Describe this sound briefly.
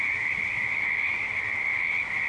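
A chorus of frogs calling.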